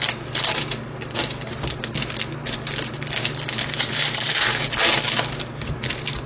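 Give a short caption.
Foil wrappers of Bowman's Best trading-card packs crinkling and tearing as packs are opened by hand, in irregular bursts of crackle. A steady low hum runs underneath.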